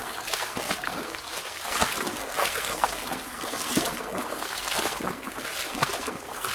Soundscapes > Nature
A recording of me wading through water knee deep.